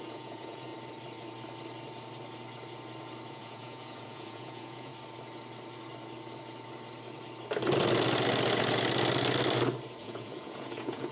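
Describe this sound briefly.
Puritan three-needle industrial sewing machine.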